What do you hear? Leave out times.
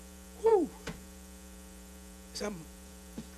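Steady electrical mains hum throughout. A short vocal sound falling in pitch.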